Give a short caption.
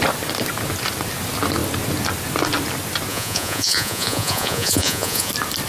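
Close-miked eating of chicken feet in curry sauce: irregular small crunches, clicks and crackles of biting and chewing the skin and cartilage off the bones, coming off and on throughout.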